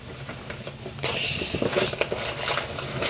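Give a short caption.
Plastic packaging bags crinkling and rustling as drone parts are handled and unpacked.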